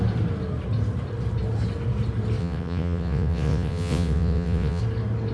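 Volvo B7RLE bus's six-cylinder diesel engine running at low revs as the bus creeps up to a red light and stops, heard inside the cabin as a steady low hum with a faint steady whine above it. A short click comes about four seconds in.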